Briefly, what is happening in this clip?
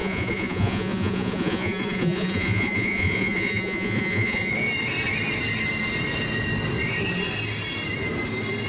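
CSX intermodal freight train rolling past with a steady low rumble of wheels on rail, overlaid with high-pitched wheel squeal.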